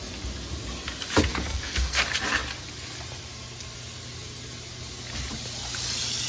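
Handling noise as a phone camera is moved about inside a wooden sink-base cabinet: a couple of sharp knocks and some rustling, over a steady hiss that stops abruptly near the end.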